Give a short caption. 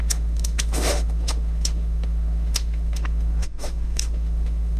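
Close-up chewing and biting of soft, fatty braised pork belly: wet mouth clicks and smacks come at irregular intervals, over a steady low hum.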